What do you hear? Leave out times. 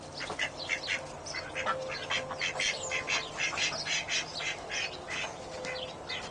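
Domestic ducks quacking, many short calls in quick succession.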